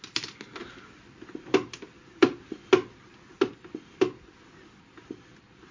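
Irregular sharp clicks, about one or two a second, from the bench air pressure generator being worked to lower the pressure in the altitude digitizer.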